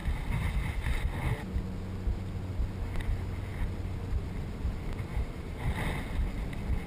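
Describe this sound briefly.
Low wind-and-water noise around a small boat.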